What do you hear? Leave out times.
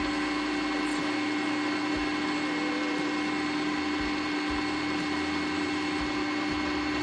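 Cecotec Mambo kitchen robot's motor running at a steady high speed with a strong, even whine, whipping egg whites for the meringue.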